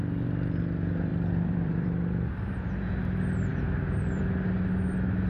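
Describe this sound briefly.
BNSF diesel-electric locomotives of a stack train approaching and passing at low speed, their engines droning steadily.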